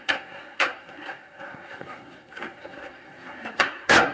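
Skateboard wheels rolling on concrete with a few clacks. Near the end comes the pop of the tail, and a moment later a loud smack as the board lands back under the skater's feet after a flip trick.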